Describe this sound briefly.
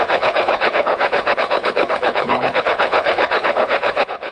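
Spirit box sweeping through radio stations.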